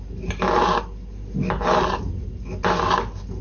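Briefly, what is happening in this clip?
Kitchen knife slicing pickled gherkins into strips on a plastic cutting board.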